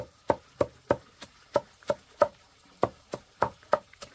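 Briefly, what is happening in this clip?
Repeated chopping strikes. A few spaced chops come first.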